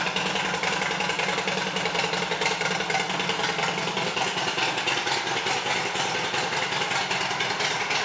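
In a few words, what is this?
motorcycle engine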